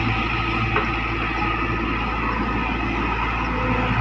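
Diesel engine of a Hitachi Zaxis crawler excavator running steadily with a low hum while the machine slews its upper body round, getting a little louder near the end.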